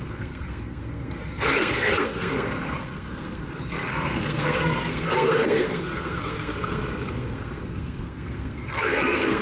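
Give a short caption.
Castle Creations XLX2 brushless electric motor and gear drive of a 1/5-scale Redcat Rampage MT monster truck, converted from gasoline and running on a 6S battery.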